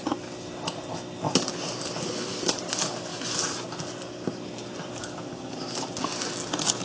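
Utility knife blade scratching and slitting the plastic shrink wrap on a phone box, with faint crinkling of the film. It comes as scattered short scratches and clicks with a few brief rustles.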